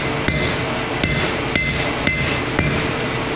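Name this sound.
hammer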